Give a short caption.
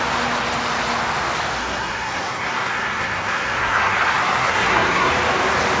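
Highway traffic: a steady rush of tyre and engine noise from passing cars.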